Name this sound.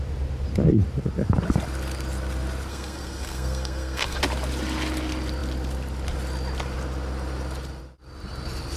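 fishing slingshot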